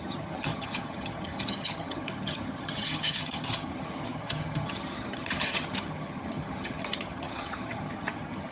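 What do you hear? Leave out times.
Irregular small clicks and taps of plastic and metal phone parts and small tools being handled as a smartphone is put back together, over a faint steady hum.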